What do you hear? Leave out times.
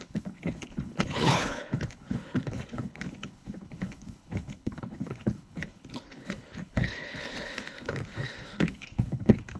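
Torx screwdriver working the screw of a car sun visor's plastic mounting bracket: irregular small clicks, knocks and scrapes of the driver and trim.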